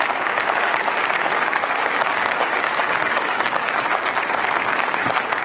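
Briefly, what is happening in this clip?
Sustained applause from many members of parliament, a dense, steady clapping of many hands.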